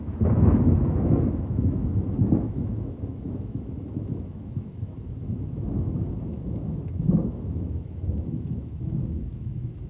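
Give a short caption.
Thunder rumbling and rolling over steady rain.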